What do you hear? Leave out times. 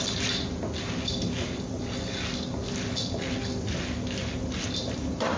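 Wooden spoon stirring popcorn kernels in hot oil in an iron wok, with repeated scraping and rattling strokes over a steady hum.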